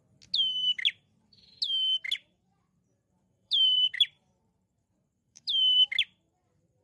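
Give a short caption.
Caged prenjak klawu giving a loud, sharp call over and over.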